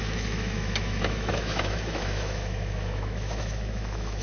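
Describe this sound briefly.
A New Holland mini excavator's diesel engine running steadily while it digs.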